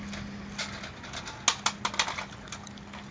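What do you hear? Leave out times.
Large dog chewing a raw turkey neck.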